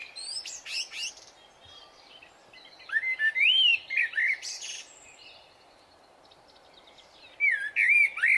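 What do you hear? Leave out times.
Birdsong.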